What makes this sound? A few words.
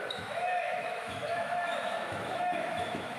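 basketball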